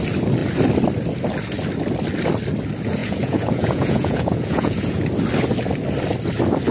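Wind buffeting the microphone over water rushing and splashing past a moving boat, a steady rough rumble with no speech.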